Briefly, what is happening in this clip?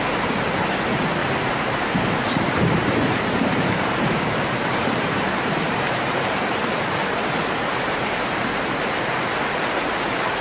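Heavy rain falling steadily, with several low rolls of thunder coming and going: one brief roll early on.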